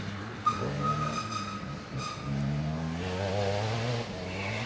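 ATV (quad) engines revving, rising in pitch twice and easing off in between.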